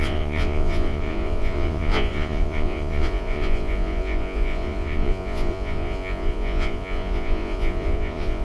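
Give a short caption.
Steady wind and road rumble on a bike-mounted camera while cycling along a tarmac road, with scattered small clicks and rattles.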